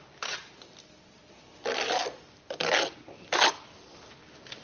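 Steel brick trowel scraping through wet mortar: about five short scraping strokes, the longest about two seconds in, as mortar is spread and a brick is buttered and laid.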